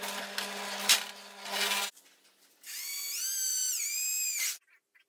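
Bench drill press running and boring into a steel plate, a steady motor hum under the cutting noise for about two and a half seconds. After a short gap, a different high machine whine steps up and down in pitch for about two seconds, then it goes quiet.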